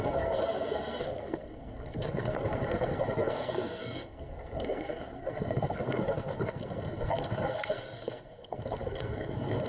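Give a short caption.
Scuba regulator breathing heard underwater.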